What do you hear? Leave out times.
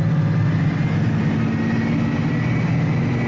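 Class 55 Deltic diesel locomotive's twin Napier Deltic two-stroke engines running at a steady low pitch.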